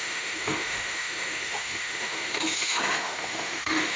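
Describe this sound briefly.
Mixed chopped vegetables sizzling in hot oil in a pressure cooker as they are sautéed, with a perforated metal ladle stirring them and scraping and clinking against the pot now and then.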